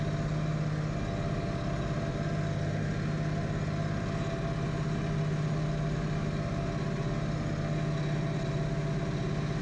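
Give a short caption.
Tractor's diesel engine running steadily under load while pulling a four-furrow reversible plough, heard from inside the cab.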